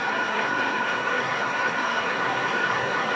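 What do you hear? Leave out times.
PM1660 manual engine lathe running at about 600 RPM.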